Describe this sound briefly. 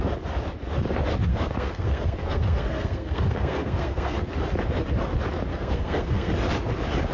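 Wind buffeting the phone's microphone, a continuous rough rumble, with irregular knocks and rustles from handling throughout.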